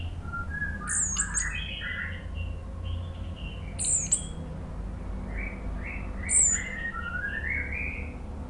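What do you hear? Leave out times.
Orange-headed thrush singing.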